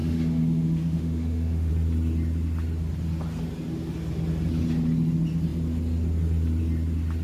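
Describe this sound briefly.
A low droning tone.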